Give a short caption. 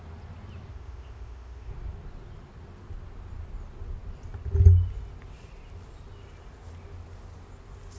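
Low, steady buzzing of a flying insect over outdoor background hiss.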